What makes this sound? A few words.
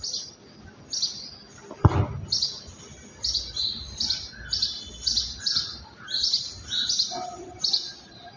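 sparrow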